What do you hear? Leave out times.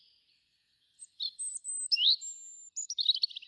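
European robin singing.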